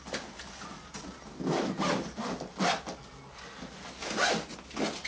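Rustling and scraping of books and papers being gathered off a wooden coffee table and packed into a bag, in a few short, irregular bursts.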